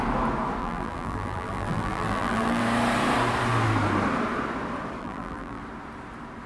Rednal, Birmingham, UK - Lickey Hills (outside)
Recorded at a bus stop not far from Lickey Hills Country Park with a Zoom H4N.